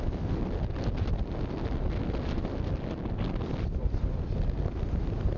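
Strong wind buffeting the microphone: a loud, steady rumble.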